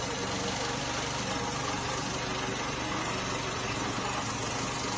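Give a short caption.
An engine running steadily at an even speed.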